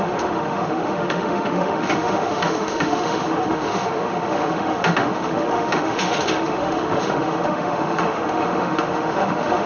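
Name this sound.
frying pan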